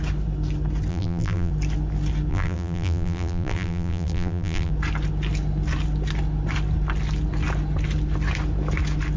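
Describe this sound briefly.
Plastic fork stirring tuna salad with mayonnaise, corn and onion in a plastic container: irregular clicks and scrapes of the fork against the container with soft wet squelching of the mix, a steady low hum underneath.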